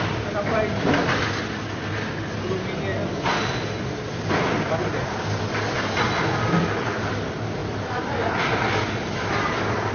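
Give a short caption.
Steady mechanical rumble and hum of a fish-processing floor, with indistinct voices in the background and a few short knocks.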